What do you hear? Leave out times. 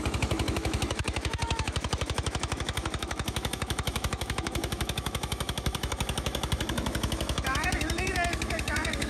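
Eicher 242 single-cylinder diesel tractor engine running close up under a tug-of-war load, a loud, rapid, even knocking of its firing strokes.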